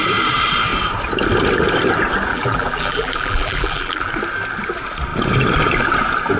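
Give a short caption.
Scuba diver breathing through a regulator underwater.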